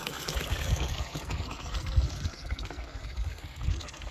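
Water from a spring's pipe spout pouring into a stone trough, a steady splashing hiss that fades after the first second or so, under low irregular rumbling.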